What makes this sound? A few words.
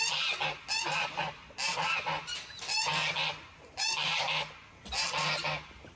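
goose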